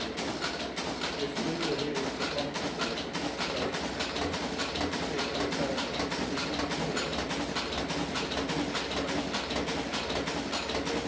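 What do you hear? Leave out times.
Monotype composition caster running with a rapid, even mechanical clatter as it casts lead type one character at a time from a punched paper ribbon.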